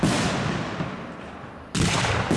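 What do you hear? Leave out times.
Aerial firework shells bursting overhead.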